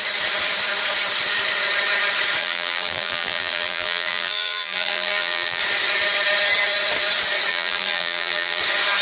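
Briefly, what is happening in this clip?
Makita oscillating multi-tool with a 1.7 mm diamond-grit blade grinding old grout out of the joints between floor tiles.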